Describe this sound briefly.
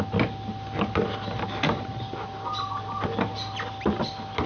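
Irregular clicks, knocks and scrapes of a scooter's rear wheel being handled and slid onto its splined axle over the rear drum brake.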